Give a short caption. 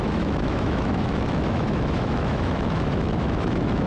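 Unlimited hydroplane's Lycoming T55 turbine engine running at race speed, a steady, loud, unbroken rush of engine and wind noise over the onboard microphone.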